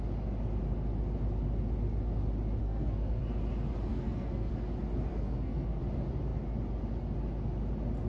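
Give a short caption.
Heavy truck cruising on a wet motorway, heard from inside the cab: a steady low drone from the diesel engine mixed with tyre and road noise.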